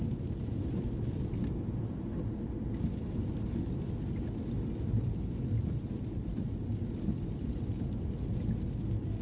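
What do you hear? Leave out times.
Steady cabin noise of a car driving at freeway speed on a rain-soaked road: tyre and road noise from the wet pavement, mixed with rain on the car.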